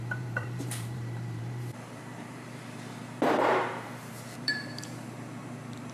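A ceramic soup bowl set down on a table with a clatter, then a metal spoon clinks against it once with a short ring. A steady low hum stops about one and a half seconds in.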